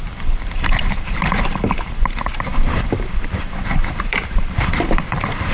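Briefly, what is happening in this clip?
Water splashing and sloshing against the side of a plastic kayak as a hooked fish thrashes at the hull, with irregular knocks and clatter from the angler handling the fish and gear against the hull.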